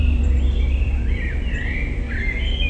Waldpark, Mannheim, Deutschland - Vögel und die Glocken
Waldpark, dichter Laubwald, buntes Treiben der Vögel, Kirchenglocken laden zum Samstagabend-Gottesdienst ein
Baden-Württemberg, Deutschland, 14 May 2022, 17:56